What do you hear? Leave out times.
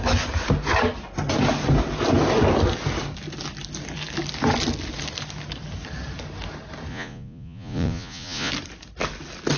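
Packaging being handled and unwrapped: cardboard box flaps and plastic wrapping rustling and crinkling, with a few sharp knocks as the boxes are set down and moved.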